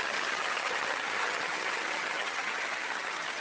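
Studio audience applauding, the clapping slowly dying down toward the end.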